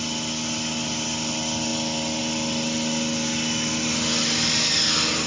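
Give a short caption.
Paper towel and facial tissue folding machine running steadily: a whirring hum with a hiss over it. Light rustling of the tissue paper being handled comes and goes over it.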